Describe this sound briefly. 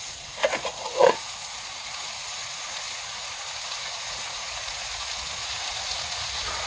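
Chicken of the woods mushroom pieces frying in steak juices in a pan on a log stove, sizzling steadily.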